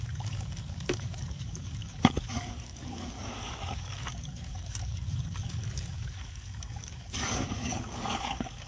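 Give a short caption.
Shallow creek water trickling slowly through a small gold sluice box, with a few sharp clicks scattered through it.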